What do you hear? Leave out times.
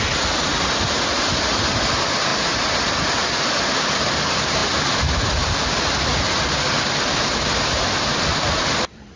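Steady rushing of a waterfall pouring into a plunge pool.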